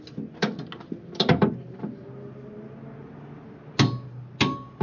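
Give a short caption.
Hand wrench and bolts clinking and knocking against a truck bed rack's metal mounting bracket as the bolts are fitted and snugged down: about half a dozen separate, irregular clicks.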